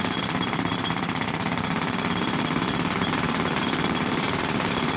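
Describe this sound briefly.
Pneumatic jackhammer fed by a Denair portable air compressor, hammering continuously as it breaks up a concrete road surface.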